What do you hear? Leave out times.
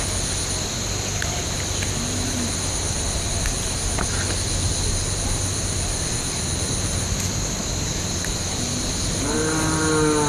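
Steady outdoor insect chorus, several high buzzing tones at once.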